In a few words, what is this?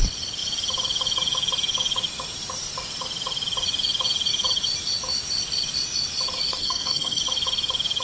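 cricket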